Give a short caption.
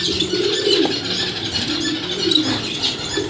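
Pigeons cooing in a continuous low, wavering warble, with high chirps scattered over it.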